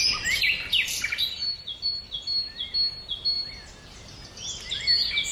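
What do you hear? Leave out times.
Birds chirping and twittering in many short, quick calls, faint.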